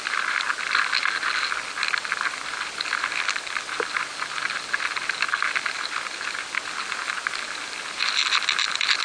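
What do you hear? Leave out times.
Grain weevil larvae (Sitophilus granarius) feeding inside grains of rye, picked up by a high-sensitivity vibration recording: a dense, irregular crackle of tiny clicks and scratches.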